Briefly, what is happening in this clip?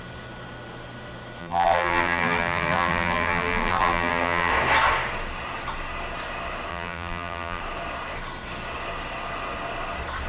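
Milling machine spindle running as a drill bores the tap-drill hole for a 5/8-inch thread in a metal plug.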